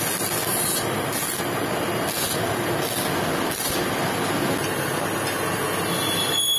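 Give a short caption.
Stick arc welding on the steel valve seat of a motorcycle cylinder head, running a bead around the seat so that it can be freed from the head: a steady hiss with repeated sharper surges.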